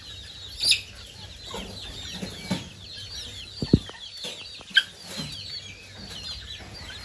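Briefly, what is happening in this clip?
Many chicks peeping continuously and high.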